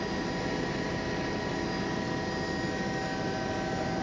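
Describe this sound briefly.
Helicopter engine and rotor running steadily in flight: an even, loud rumble with several steady whining tones above it.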